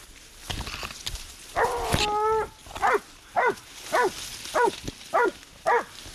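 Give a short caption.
Hunting dogs baying on the trail of a wild boar: drawn-out howling bays broken by runs of short, sharp barks.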